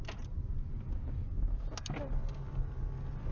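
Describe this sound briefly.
Steady low hum of a 1993 car's cabin with the engine running.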